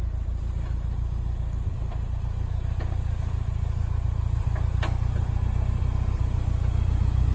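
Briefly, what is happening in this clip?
Toyota 4Runner's engine running low and slow as the truck crawls down a rutted clay trail, its low rumble growing steadily louder as it comes closer.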